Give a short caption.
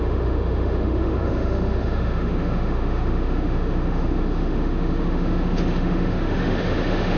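Heavy truck diesel engine running steadily.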